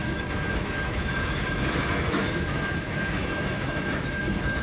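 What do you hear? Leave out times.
Long freight train of boxcar wagons rolling past, a steady noise of wheels on rails with a thin, steady high whine over it.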